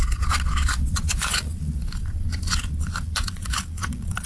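Irregular small clicks and gritty crunches as gloved hands handle and fit together shards of a broken china vase over loose soil.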